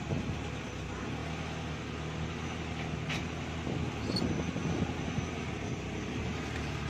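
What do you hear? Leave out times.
Small motorcycle engine running steadily at low revs while the motorcycle with its cargo sidecar is eased into a parking spot.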